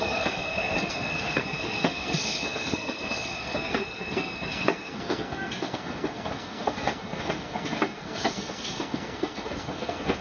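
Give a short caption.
New York City Subway 2 train pulling out along the platform: a steady rumble with steel wheels clacking over the rail joints.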